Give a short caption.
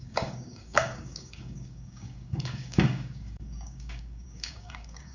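Slime and soft clay being kneaded together by hand, making irregular sticky clicks and pops as the clay is worked into the slime to turn it into butter slime.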